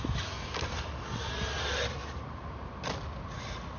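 Traxxas MAXX RC monster truck striking concrete as it jumps through a skatepark bowl: two sharp knocks, one about a second in and a louder one about three seconds in.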